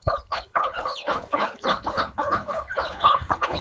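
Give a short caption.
A flock of chickens clucking softly while pecking greens from a metal basin, with many quick short sounds close together.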